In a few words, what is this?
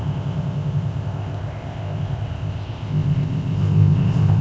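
vehicle engine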